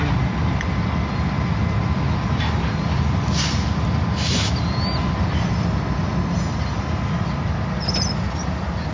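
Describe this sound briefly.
Manifest freight train rolling past: a steady low rumble of tank cars and hoppers on the rails, with scattered clanks and a few brief high wheel squeals.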